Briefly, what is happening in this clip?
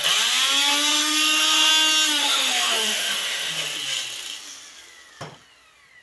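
Preethi Crown 500-watt mixer grinder motor with a steel jar fitted, switched on.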